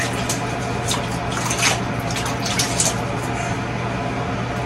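Water dripping and splashing in small irregular spatters around a micro sluice's recirculating water setup, over a steady low hum.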